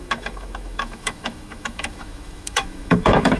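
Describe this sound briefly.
Light irregular clicking of a socket ratchet as bolts are worked on a small two-stroke mower engine.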